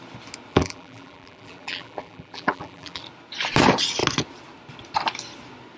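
Picture book being handled and turned round: paper pages rustling and a few sharp taps and knocks, the loudest about four seconds in.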